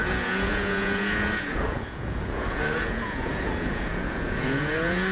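1997 Lynx G-Type Enduro 500 snowmobile's two-stroke Rotax engine under way, its pitch rising and falling with the throttle, with a clear climb as it speeds up near the end.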